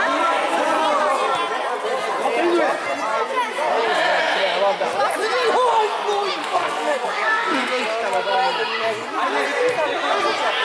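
A steady babble of many overlapping voices, the players and onlookers of a children's football game calling out at once, echoing in a large indoor sports hall.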